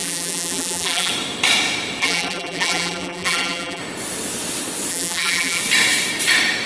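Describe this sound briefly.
Toilet paper production line machinery running.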